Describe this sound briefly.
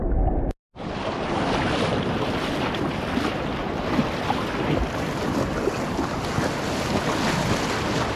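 Ocean surf heard through an action camera held in the waves: muffled underwater churning and gurgling alternating with a louder, hissing wash of breaking waves.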